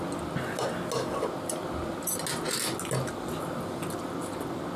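Metal forks clinking and scraping on china dinner plates during a meal: a few separate sharp clicks in the first two seconds, then a busier run of clinks and scrapes about two and a half to three seconds in.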